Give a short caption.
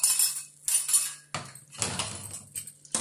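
A tempering of seeds, dal, chillies and curry leaves sizzling in hot oil in a steel kadai.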